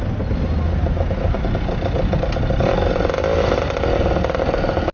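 Motor scooter engines running, with a fine rapid pulsing to the sound. The sound drops out sharply for a moment near the end.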